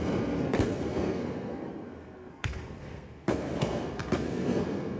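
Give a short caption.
Aerial firework shells bursting overhead.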